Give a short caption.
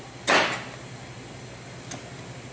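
Kitchen knife chopping through raw chicken into a plastic cutting board.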